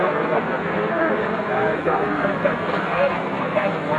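Several people talking and calling out at once, their voices overlapping, over a steady low background rumble.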